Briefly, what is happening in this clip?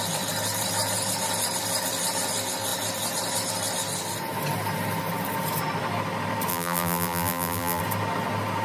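Lathe running with a crankshaft spinning in the chuck while a hand file is held against the turning journal to dress it smooth: a steady motor hum under the rough rubbing of the file on the steel.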